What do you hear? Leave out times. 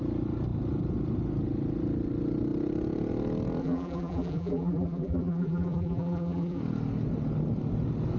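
Motorcycle engine running under way.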